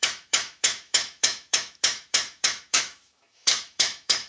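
Cross-peen hammer tapping lightly and steadily on the edge of a high-carbon steel scythe blade held on a steel anvil, about four taps a second, with a short pause a little past the middle before the tapping resumes. This is peening, with the hammer blows drawing the edge out thin.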